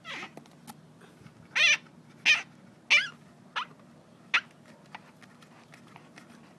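Plastic 2-litre pop bottle squeaking against a rubber chair-leg stopper as the bottle's mouth is pushed and twisted down onto the launcher's valve. There are six short squeaks with wavering pitch; the loudest three come about one and a half to three and a half seconds in.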